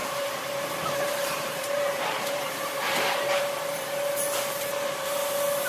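Steady hum of factory machinery with a constant mid-pitched whine, and a brief rustle of handling about two and a half seconds in.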